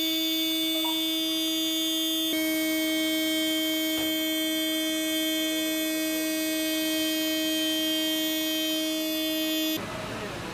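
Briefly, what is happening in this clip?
A fire engine's running machinery gives a loud, steady high whine with many overtones.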